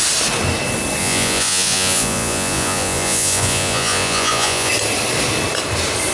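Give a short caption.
Metal water-bottle factory machinery: a steady hiss and hum broken by frequent sharp metallic clicks and clanks.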